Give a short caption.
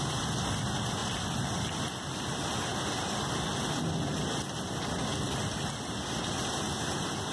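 Heavy rain pouring steadily in a thunderstorm.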